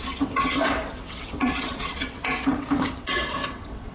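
Perforated steel ladle scraping and clanking against an aluminium pressure cooker as chunks of marinated chicken are stirred and sautéed. There is a stroke roughly every second with a short metallic ring, and it tails off near the end.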